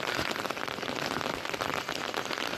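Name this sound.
rain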